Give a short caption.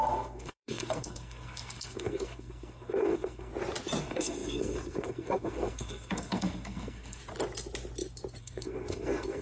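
Handling noise from a phone microphone as the phone is moved about: faint rustles, scrapes and scattered small taps and clicks over a steady low hum.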